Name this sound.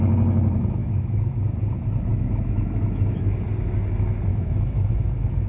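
car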